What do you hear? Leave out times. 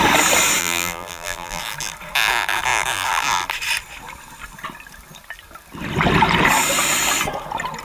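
Underwater sound.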